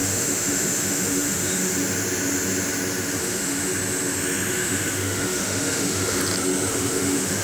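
Steady background hum with a faint high hiss: constant room noise from running equipment, with no distinct event.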